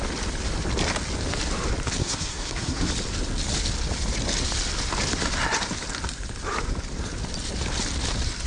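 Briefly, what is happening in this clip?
Wind rushing over an action camera's microphone as an enduro mountain bike descends a dirt trail at speed, with tyres rolling over dirt and dry leaves and repeated knocks and rattles from the bike over bumps.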